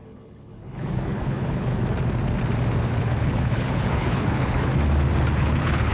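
Heavy military truck engines running: a low, steady rumble over a rushing noise. It comes in about half a second in after a brief lull, and the deepest part of the rumble grows stronger about four and a half seconds in.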